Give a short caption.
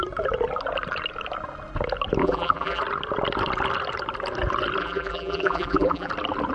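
Underwater bubbling and gurgling of rising air bubbles, heard underwater: a dense, continuous rush of bubble noise with many small pops.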